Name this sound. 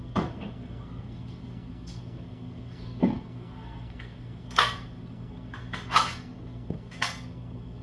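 knocks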